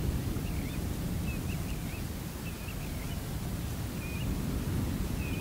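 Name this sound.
bird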